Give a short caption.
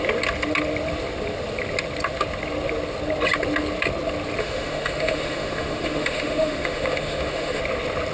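Underwater pool sound picked up by a submerged camera.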